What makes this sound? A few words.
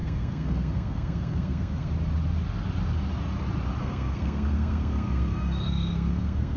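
traffic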